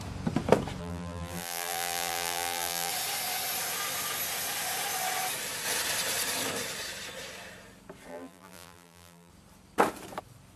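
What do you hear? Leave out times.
Homemade wooden bandsaw mill cutting a log, with a steady hiss of the blade in the wood.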